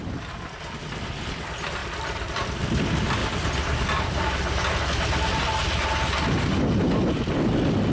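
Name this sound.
steam wagon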